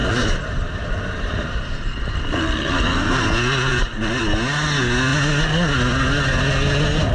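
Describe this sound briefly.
Yamaha motocross bike's engine revving up and dropping off again and again as it is ridden hard around a dirt track, pitch climbing under throttle and falling between corners, with wind rush on the on-bike camera microphone.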